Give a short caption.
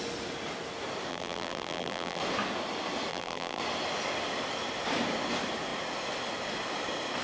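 Freight train of tank wagons behind an EH200 electric locomotive rolling past at speed: a steady rumble of wheels on rail with repeated sharp clacks over the rail joints and a thin ringing wheel squeal.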